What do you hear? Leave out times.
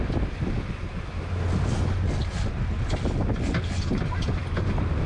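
Boat's twin outboard motors running steadily, with wind buffeting the microphone and a few sharp knocks and clicks scattered through.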